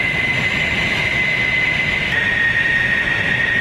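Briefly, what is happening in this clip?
Jet engines of military aircraft running on the ground, a steady high whine over a rushing hiss.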